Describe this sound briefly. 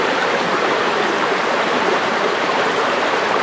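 Shallow forest creek running over stones and pebbles.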